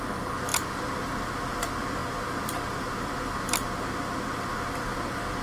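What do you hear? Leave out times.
Five sharp, spread-out clicks from operating a computer's mouse and keyboard, over a steady low hum and hiss of room tone.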